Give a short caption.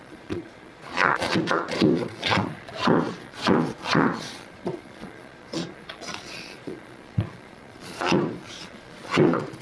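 Hand peeler scraping the skin off a raw potato in quick strokes.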